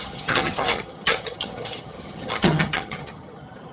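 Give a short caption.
An electrical cable being pulled and fed by hand through a bus engine compartment: irregular rustling, scraping and clicking of the wire against surrounding parts.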